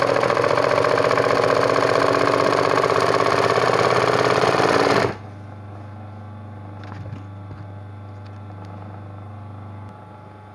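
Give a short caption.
Sewing machine stitching fast in free-motion embroidery, running in long steady bursts.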